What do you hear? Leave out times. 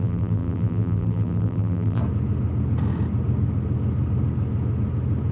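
Semi truck's diesel engine idling steadily, heard from inside the cab as a low rumble.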